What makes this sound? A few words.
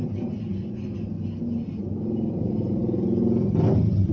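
engine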